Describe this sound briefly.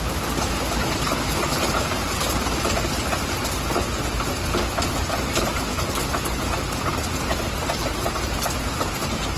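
Heavy rain falling steadily.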